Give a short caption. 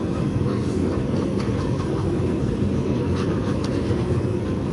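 Kitchen range hood extractor fan running with a steady low rumble and hum, while a spatula scrapes and taps a frying pan as food is stirred.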